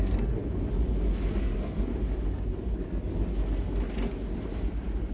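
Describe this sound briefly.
Runaway train rumbling along the track: a deep, steady rumble with a few brief hissing rushes. A loud rush of noise.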